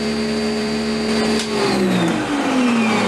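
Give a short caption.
Karcher K1700 Cube electric pressure washer running steadily at full flow, spraying through a 3.0 orifice nozzle into a bucket: a steady motor hum and whine over the hiss of the water.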